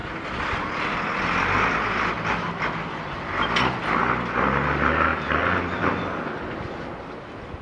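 Diesel engine of a chicken bus, a converted school bus, running past close by and pulling away down the street. It is loudest in the first half and dies away toward the end.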